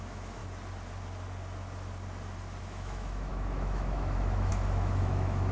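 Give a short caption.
Sportfishing boat's engines running under way.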